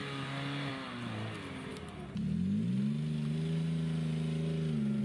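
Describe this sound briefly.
Jeep Wrangler Rubicon's 3.8-litre V6 engine revving hard as the Jeep churns through deep mud, its pitch rising and falling over and over, with two abrupt breaks.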